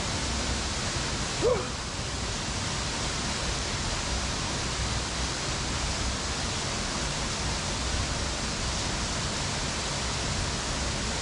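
Waterfall rushing steadily, a constant hiss of falling water. About one and a half seconds in, a short cry rises and falls in pitch over it.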